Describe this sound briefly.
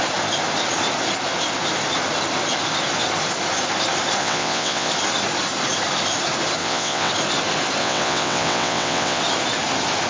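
NS 929 4x4 combine harvester running close by as it cuts standing crop: a steady, loud mechanical noise of engine, reel and cutter bar.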